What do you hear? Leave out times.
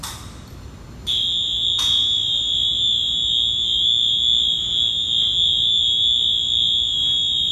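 Motion warning alarm of a 50-ton double box girder overhead bridge crane: a loud, steady, high-pitched tone sounding while the crane is moving.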